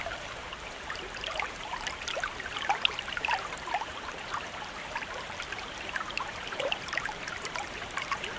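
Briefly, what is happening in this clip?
Small rocky stream flowing, a steady rush of water dotted with many quick little splashes and plinks as it runs over stones.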